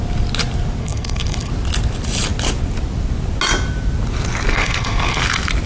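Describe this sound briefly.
Dry, papery yellow onion skins crackling and rustling as they are peeled off by hand.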